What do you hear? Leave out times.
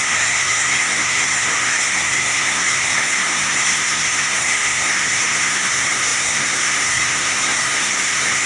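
Waterfall: a large volume of water falling down a rock face, making a steady, unbroken rushing sound.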